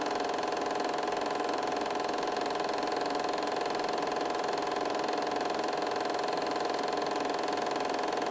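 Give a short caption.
An 8mm film projector running steadily: a constant mechanical whir with a fixed hum that does not change.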